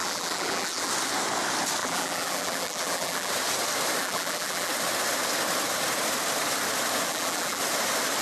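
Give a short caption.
A small woodland stream splashing down a mossy bank in little cascades.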